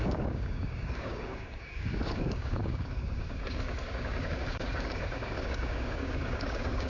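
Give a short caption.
Wind rushing over a GoPro microphone, with tyre and frame rattle from a mountain bike riding fast down a dirt jump trail. Several brief knocks from bumps or jump landings are spread through it.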